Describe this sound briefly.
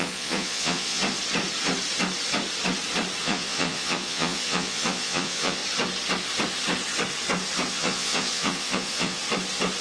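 GWR Modified Hall 4-6-0 No. 6989 'Wightwick Hall' steam locomotive pulling away with a train: sharp, even exhaust beats over a steady hiss of steam.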